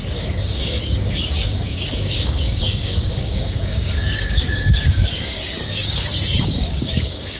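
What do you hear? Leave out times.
Outdoor ambience of steady insect and bird chirping.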